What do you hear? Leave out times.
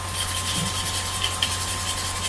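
Craft-knife blade scraping the graphite lead of an F pencil, a faint dry rubbing as the lead is whittled to a taper. A steady low hum runs underneath.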